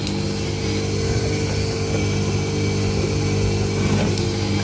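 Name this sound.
washing machine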